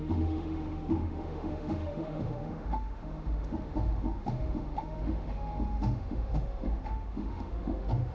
Reading, UK - Nagar Kirtan
This is the sound of the Nagar Kirtan celebrations. In Punjabi this means "town hymn singing" and this celebration is one of the ways in which the Sikh community mark the start of their new year.
10 May